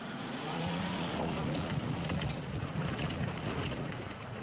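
Toyota Land Cruiser engine revving hard under load as it climbs a steep, muddy snow slope. Its pitch rises over the first second or so, then holds high and steady, with scattered sharp clicks.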